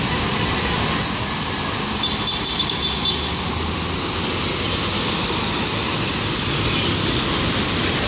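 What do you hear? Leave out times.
Street traffic with buses and other vehicles passing, engines running and tyres on the road.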